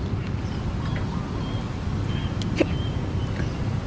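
Steady low wind rumble on the microphone, with a few faint short high chirps in the middle. A sharp click just under three seconds in is the metal spoon against the metal tray of noodles.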